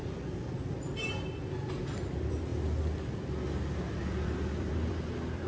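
A steady low rumble like a large vehicle's engine, growing heavier about two and a half seconds in, with a brief high squeal a little after a second in.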